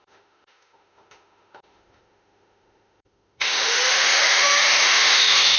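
A few faint knocks of handling. About three and a half seconds in, an angle grinder's cut-off disc starts abruptly, cutting into the steel core of a microwave oven transformer with a steady high hiss.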